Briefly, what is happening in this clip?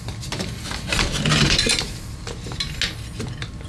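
Cordless drill fitted with a hole saw cutting into a wooden 2x4 wall header.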